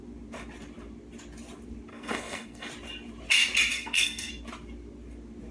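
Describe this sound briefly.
Rustling and clattering of things being handled.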